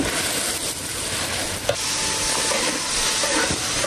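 Soup boiling vigorously in a wok: a steady bubbling hiss, with a few light clicks of a metal ladle against the wok, one right at the start and one about two seconds in.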